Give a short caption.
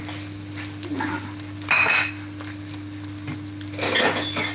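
A ceramic plate and cutlery clattering as a plate is taken out and set down on a kitchen counter.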